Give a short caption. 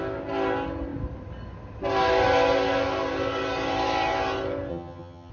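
Air horn of an approaching CN diesel freight locomotive sounding a series of chord blasts.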